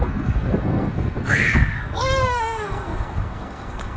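A cat meows once, a long drawn-out call that rises and then slowly falls in pitch, about two seconds in, with a short hiss-like burst just before it. Under it runs the low rumble of BMX bike tyres rolling on pavement.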